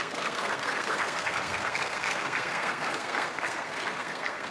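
Audience applauding, a dense patter of many hands clapping that swells quickly at the start, holds steady, and begins to thin near the end.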